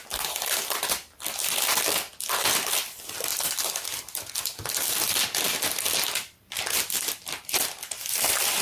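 Crinkling and rustling of a cross-stitch kit's packaging as its contents are pulled out, in irregular bursts with short pauses.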